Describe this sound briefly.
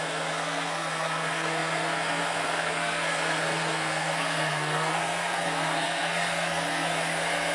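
V8 engine of a 1960 Mercedes-Benz Unimog running at a steady, even pitch as the truck crawls closer through deep snow, growing steadily louder; a rising hiss of the big tyres churning snow builds under it.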